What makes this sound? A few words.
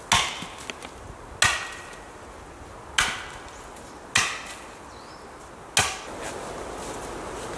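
axe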